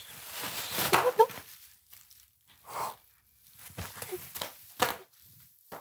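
Bubble wrap crinkling and rustling as two people wrapped in it push against each other and step on more of it. Several sharp pops come in the second half.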